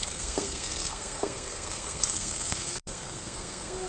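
Thick masala of hilsa roe bhuna sizzling in oil in a non-stick wok over a gas flame, with a few short scrapes and taps of a spatula against the pan.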